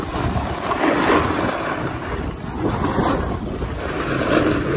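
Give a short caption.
Wind rushing over the microphone while a snowboard slides and scrapes over packed groomed snow, the noise swelling and fading repeatedly.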